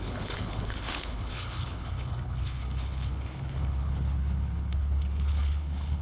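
Clear plastic wrapping crinkling as it is pulled off a hose's brass end fitting, in quick crackles during the first second or so. A low steady rumble follows through the second half.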